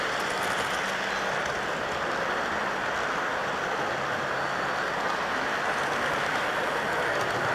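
HO scale model train running along the layout track: a steady rolling hiss and rattle of small wheels on rail, with a faint low hum underneath.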